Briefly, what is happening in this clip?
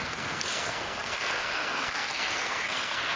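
Steady scraping rush of hockey skate blades pushing hard and cutting into the ice, with a low rumble underneath.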